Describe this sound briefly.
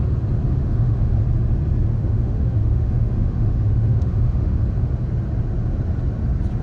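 Car driving on snowy roads: a steady low rumble of tyre, road and engine noise with no change in pace.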